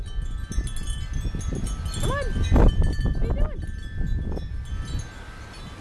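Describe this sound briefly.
Gusting storm wind buffeting the microphone.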